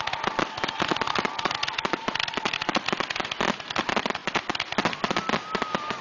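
Professional 1.3G aerial firework shells and cakes going off in a dense barrage: many sharp bangs a second with crackling, without a break.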